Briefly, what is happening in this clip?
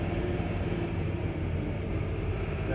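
Tractor engine running steadily under way on the road, heard from the driver's seat, a constant even hum.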